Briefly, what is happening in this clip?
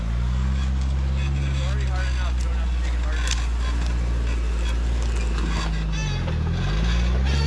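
Rock buggy engines running under load and being revved in bursts as the rigs crawl over rocks, the pitch rising and falling with each blip of throttle.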